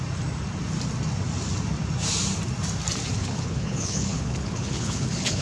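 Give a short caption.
Steady low rumble of wind buffeting the microphone, with a few short, faint high-pitched sounds scattered through it.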